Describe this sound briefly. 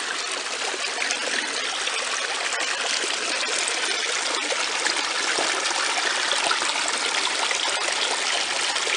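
Small shallow creek flowing steadily over rocks and gravel, a constant trickle of water.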